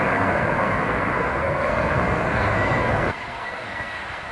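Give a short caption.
Jet airliner engine noise.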